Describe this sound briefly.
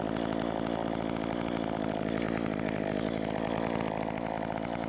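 Chainsaw running continuously as it cuts through a tree limb.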